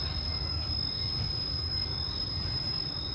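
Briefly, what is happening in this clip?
Caged decoy khướu bông cúc laughingthrush calling in short, scattered whistled phrases to draw wild birds, over a steady high insect drone and a low rumble.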